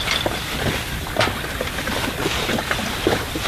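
Wind rumbling on the microphone on a sailboat's deck, with scattered light clicks and knocks.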